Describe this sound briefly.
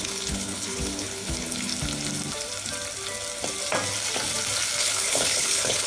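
Chopped onions sizzling steadily in hot oil with mustard seeds and cumin in an aluminium pot, as they are sautéed until they brown.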